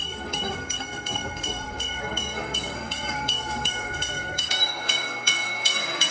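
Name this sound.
crossing bell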